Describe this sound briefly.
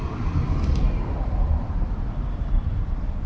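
Steady low outdoor background rumble with no clear single source.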